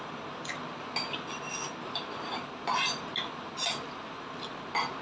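Metal spoon and fork clinking and scraping against a ceramic plate while eating, a scatter of light clinks that is busiest around three to four seconds in.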